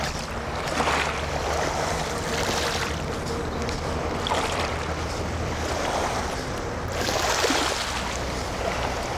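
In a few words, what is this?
sea waves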